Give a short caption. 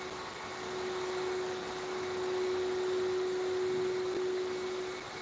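Vacuum cleaner running steadily with a constant whine.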